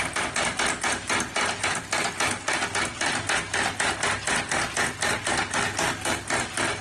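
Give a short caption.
Homemade magnet engine mechanism on a three-wheel bicycle running.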